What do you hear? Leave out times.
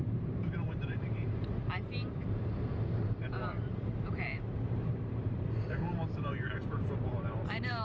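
Steady low rumble of road and engine noise inside a moving car's cabin, with voices talking in snatches over it.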